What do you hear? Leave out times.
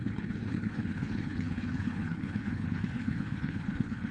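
Two-wheel walking tractor's single-cylinder diesel engine running steadily with a rapid, even chugging.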